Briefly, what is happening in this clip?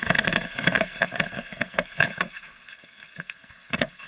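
Mountain bike clattering and rattling down a rough dirt-and-gravel trail, with many sharp knocks from bumps over tyre noise, picked up by a helmet-mounted camera.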